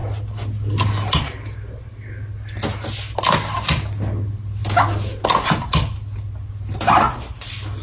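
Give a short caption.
Green heat-resistant tape being pulled off, torn into short strips and pressed down over sublimation paper on a puzzle blank: a string of irregular sharp clicks and crackles with light paper handling.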